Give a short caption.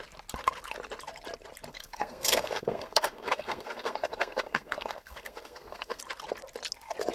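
Close-miked eating of pani puri: crisp puri shells crunching and cracking, with wet chewing and slurps of the spiced water, in a rapid run of crackly clicks, sped up to double speed.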